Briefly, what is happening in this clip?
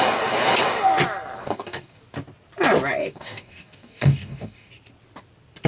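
Hand-held blow dryer running steadily to dry wet watercolour on paper.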